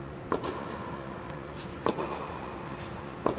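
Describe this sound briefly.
Tennis rally.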